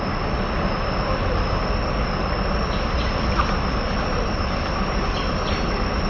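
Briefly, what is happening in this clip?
Steady high-pitched insect drone over outdoor background noise.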